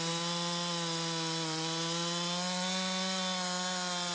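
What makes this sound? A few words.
chainsaw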